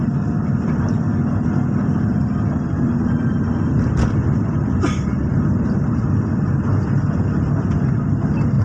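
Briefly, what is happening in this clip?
Steady engine and tyre road noise inside a moving car's cabin.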